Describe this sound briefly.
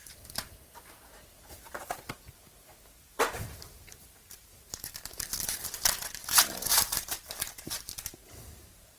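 Plastic shrink wrap and foil card packs being crinkled and torn open by hand, with scattered sharp clicks.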